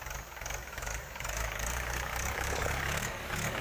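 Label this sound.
tractor engine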